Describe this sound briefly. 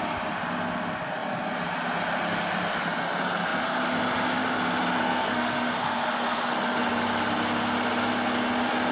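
Komatsu crawler excavator's diesel engine running under load as the machine digs and raises a full bucket.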